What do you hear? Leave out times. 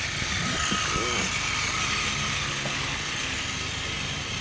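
Battery-powered TOMY Plarail toy trains running on plastic track: small motors and gearboxes whirring steadily, with occasional clicks of wheels and couplings on the track joints.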